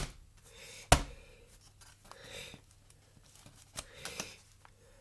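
Aluminium foil food container being handled on a worktop: two sharp knocks about a quarter second and half a second in, then lighter taps and foil crinkles around three and a half seconds in.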